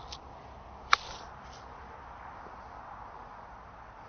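A golf club striking the ball in a short chip shot: one sharp click about a second in, over faint outdoor background.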